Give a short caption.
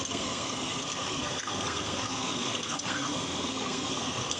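Prawn karahi masala sizzling and bubbling hard in a steel wok over a high gas flame, a steady loud hiss with the burner running underneath. A few light knocks of the ladle against the wok.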